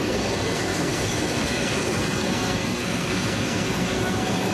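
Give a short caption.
Norfolk Southern double-stack container train rolling past: a steady, unbroken rumble of steel wheels on the rails, with faint high steady tones over it.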